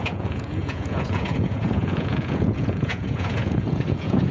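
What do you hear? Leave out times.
Phone microphone buffeted by wind and handling, giving a loud uneven rumble, with scattered crackles and crunches of footsteps through dry grass and stones.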